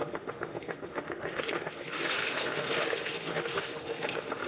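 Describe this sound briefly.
Meat grinder running steadily as it grinds orange jelly candies: a continuous mechanical whir with a fast, even rattle.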